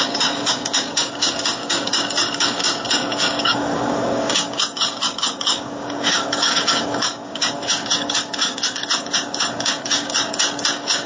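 Steady rapid mechanical ticking, about four sharp clicks a second, over a low steady hum, pausing briefly a little after the middle.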